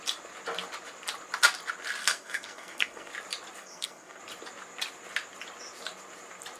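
Crisp, hollow fried puris (pani puri shells) crackling and crunching as they are handled, cracked open and chewed: a string of short, sharp crackles, densest and loudest a couple of seconds in and fewer towards the end. A faint steady hum lies underneath.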